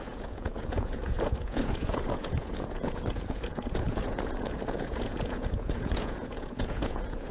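Pivot Mach 429 Trail full-suspension mountain bike descending a rough dirt and stone trail: tyres crunching over loose gravel, with frequent irregular knocks and rattles from the bike as it hits rocks and bumps.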